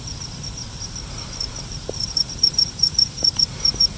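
A cricket chirping faintly in an even rhythm, about five chirps a second, a little stronger from about two seconds in.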